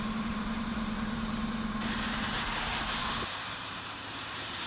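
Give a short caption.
Road and tyre noise of a car driving at highway speed.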